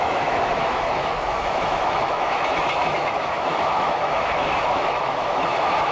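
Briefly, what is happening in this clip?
Freight container train hauled by a JR Freight EF210 electric locomotive passing close by, its wheels clattering on the rails.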